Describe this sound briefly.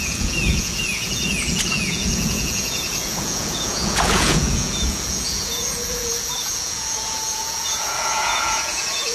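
Tropical rainforest ambience: a steady high insect drone with birds calling over it, in repeated runs of four or five quick chirps and a few longer whistles.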